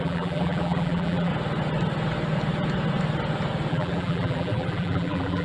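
Concrete mixer truck's diesel engine running steadily, with a fast even pulsing.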